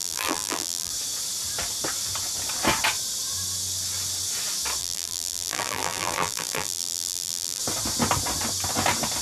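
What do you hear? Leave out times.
Plastic cassette tape cases clicking and clattering irregularly as they are handled, lifted out of cardboard boxes and set on shelves.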